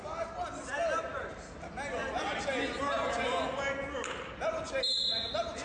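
A referee's whistle gives one short blast near the end, starting the wrestling bout. Voices talk over it in an echoing gymnasium, and there is one sharp knock a little before the whistle.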